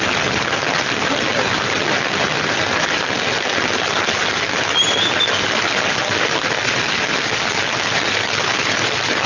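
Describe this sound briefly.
Heavy rain falling steadily on wet ground and a flooded road, an even hiss mixed with running runoff water.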